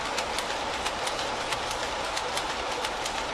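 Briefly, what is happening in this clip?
Two power looms weaving in a steam-driven mill, giving a steady loud clatter of rapid, regular sharp clacks, over the running of the line shafting, bevel gears and drive belts.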